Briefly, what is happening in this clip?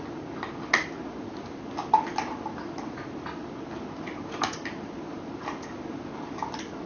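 Ping-pong ball clicking and tapping on a tatami floor as a Shetland sheepdog noses and mouths it.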